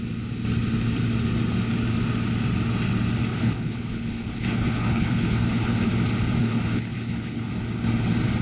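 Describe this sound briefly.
John Deere 9860 STS combine's six-cylinder diesel engine running steadily under load while harvesting soybeans, a constant low hum.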